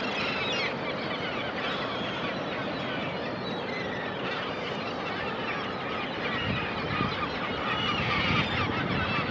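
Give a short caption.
A flock of seabirds calling constantly in many short overlapping calls, over the steady noise of Pacific surf.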